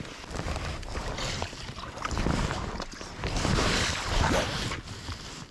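Wind buffeting the microphone and rain-jacket rustle, swelling several times as a fly rod is cast, over the hiss of rain falling on the river.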